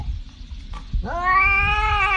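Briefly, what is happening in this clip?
Tabby cat yowling in two long, drawn-out caterwauls.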